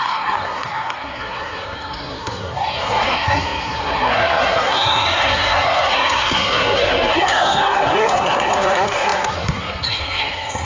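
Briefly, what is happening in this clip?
Indoor volleyball rally: voices calling out across the court, echoing in a large gym, with the sharp thumps of the ball being passed, set and hit.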